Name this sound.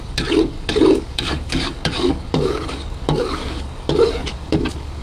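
spatula stirring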